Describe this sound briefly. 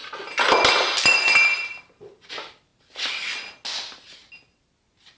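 Steel wheel clamps on a tractor's rear wheel rim clanking and ringing as they are worked loose.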